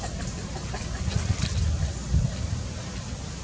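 Low, uneven outdoor rumble that swells briefly in the middle, with faint scattered ticks and rustles above it.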